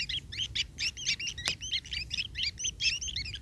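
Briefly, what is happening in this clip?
White-throated kingfisher nestlings begging for food, a dense, continuous run of rapid high chirps.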